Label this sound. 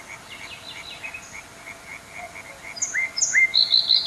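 nightingale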